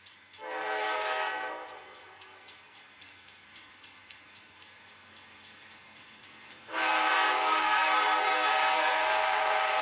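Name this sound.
train horn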